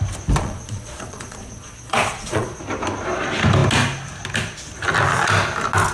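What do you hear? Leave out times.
Wire spring clamp being worked off the rubber door seal of a front-loading washing machine with a hook pick: irregular sharp clicks and knocks, about a dozen, with brief rubbing and scraping between them.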